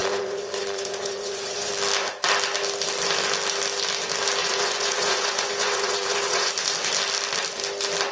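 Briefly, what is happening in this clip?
AC stick-welding arc from a homemade microwave-oven-transformer welder.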